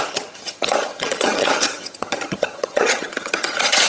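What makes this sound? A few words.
plastic packaging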